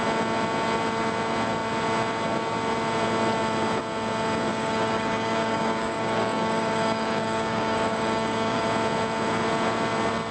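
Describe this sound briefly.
Motor and propeller of an FPV flying-wing model plane, picked up by the onboard camera, running at a steady whine with air rushing past at constant throttle.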